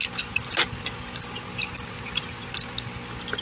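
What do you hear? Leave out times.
A cat eating dry kibble from a bowl: faint, irregular crunching and small clicks.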